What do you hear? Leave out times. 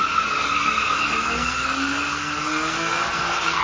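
A car drifting.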